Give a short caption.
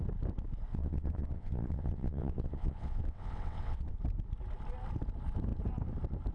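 Wind buffeting an action camera's microphone, a loud, uneven low rumble.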